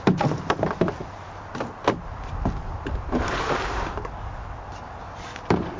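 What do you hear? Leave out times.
A wooden canoe paddle and gear knocking and clunking against a canoe as they are set into it.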